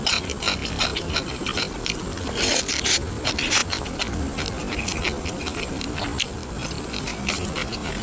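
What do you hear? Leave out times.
Close-miked chewing and crunching of grilled catfish, with many short sharp clicks and mouth smacks, over a faint steady high whine.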